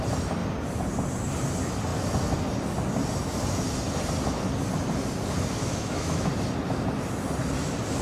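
ICE 4 high-speed train rolling slowly through curved track and points, its wheels squealing high and steady against the rails over a low rumble of wheels on track.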